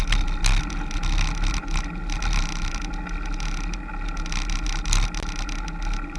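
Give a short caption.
Wind buffeting on a camera mounted on a moving vehicle, a heavy fluttering rumble over a steady drone of vehicle running noise with a few constant tones.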